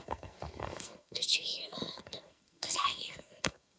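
A person whispering close to the microphone in three short stretches, ending with a sharp click.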